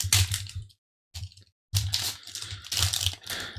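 Foil wrapper of a Pokémon booster pack being torn open and crinkled by hand: irregular crackling, with a short pause just after half a second in before the crinkling starts again.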